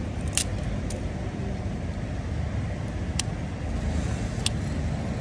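Sharp metallic clicks, about five spaced irregularly, from a hand tool working at the gear-lever linkage of a new Honda CG 125, over a steady low rumble.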